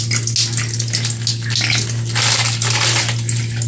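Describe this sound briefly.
Water from a kitchen tap running in short spells and splashing in the sink as chili leaves are rinsed, with light clicks and knocks between the spells. A steady low hum runs underneath.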